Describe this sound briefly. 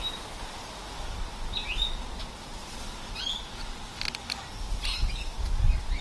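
Birds chirping: repeated short, quick chirps that sweep up or down.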